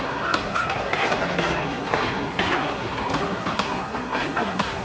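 Wheels of SSR grain hopper wagons clickety-clacking along the track as the tail of a freight train rolls past, with a short faint squeal about a second in.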